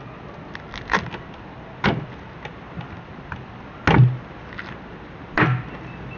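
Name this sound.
knife chopping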